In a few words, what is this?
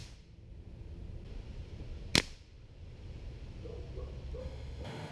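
air rifle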